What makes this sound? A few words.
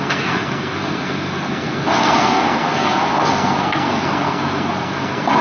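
racquetball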